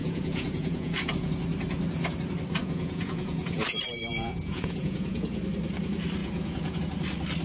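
A vehicle engine idling steadily with a low hum. About three and a half seconds in, a short loud voice-like call cuts across it.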